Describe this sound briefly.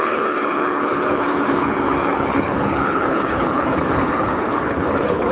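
Flex FX2271 24-volt cordless reciprocating saw running with its blade end under water.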